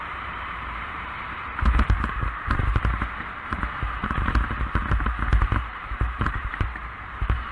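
Steady wind and road hiss on a bicycle rider's camera; about one and a half seconds in, a run of irregular knocks and crackles starts and goes on for about six seconds before dying away near the end.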